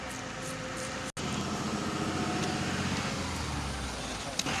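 Steady outdoor street noise with indistinct voices in the background, broken by a brief total dropout about one and a half seconds in. A single sharp click comes near the end.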